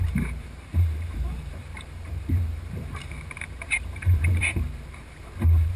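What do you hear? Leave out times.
Water lapping and slapping against a boat hull in irregular low thumps.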